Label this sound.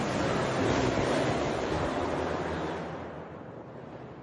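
racing karts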